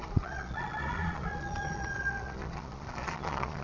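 A rooster crowing once: one drawn-out call beginning about a second in, ending on a long held note. A sharp click comes just before it.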